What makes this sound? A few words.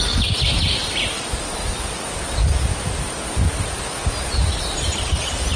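birds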